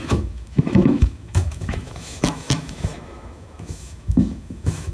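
Handling sounds of hands pressing plumber's putty around a chrome tub drain flange: scattered soft taps and rubs, with two sharp clicks in quick succession midway.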